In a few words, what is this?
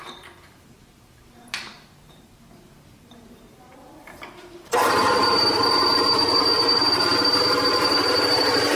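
drill press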